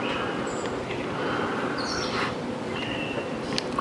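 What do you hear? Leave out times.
Birds chirping.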